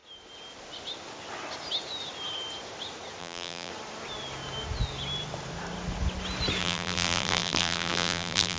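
Field ambience with small birds chirping repeatedly and a low steady hum coming in about four seconds in. From about six and a half seconds, crisp rustling and crackling of leafy beet tops as beets are pulled by hand.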